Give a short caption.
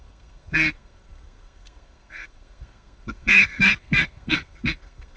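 Mallard-style quacks blown on a duck call.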